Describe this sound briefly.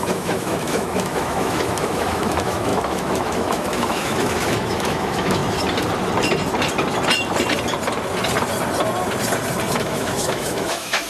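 Narrow-gauge steam locomotive working.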